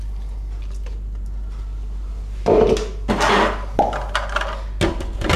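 Plastic clatter and sharp knocks of a food processor bowl and lid being handled and fitted, starting about two and a half seconds in; before that only a faint low hum.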